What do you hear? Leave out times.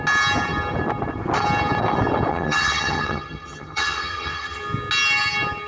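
Liverpool Metropolitan Cathedral's tower bells ringing, several bells of different pitch struck one after another in a steady, quick rhythm, each stroke ringing on into the next.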